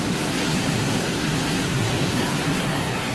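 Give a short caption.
Tomato bubble washing machine running: air bubbling churns the water in the stainless-steel tank while spray nozzles shower it, a steady rushing water noise with a machine hum underneath.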